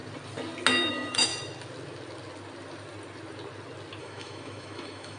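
Steel spoon clinking twice against a steel kadhai about a second in, each strike ringing briefly, followed by a steady low hiss.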